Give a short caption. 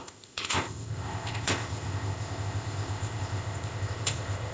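Oven control knobs click sharply as they are turned.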